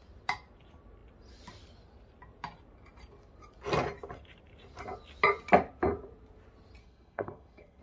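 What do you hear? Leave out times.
Scattered metallic clinks, knocks and scrapes as a Samsung washing machine's stainless drum is dismantled with hand tools, its metal drive flange prised off.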